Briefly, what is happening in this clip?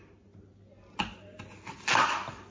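Kitchen knife chopping apples on a cutting board: three sharp knocks of the blade through the fruit onto the board.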